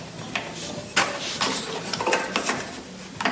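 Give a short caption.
Light, scattered clicks and taps of small metal parts being handled and fitted back onto a Honda push mower engine, with a faint steady low hum underneath.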